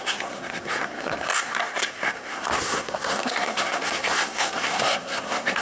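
Hands working a split sleeve of foam pipe insulation onto a plastic landing-gear leg: scattered rubbing, rustling and small clicks, with the sharpest clicks between about one and two seconds in.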